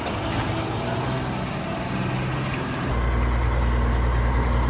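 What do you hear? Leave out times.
Heavy truck engine sound running at a steady idle.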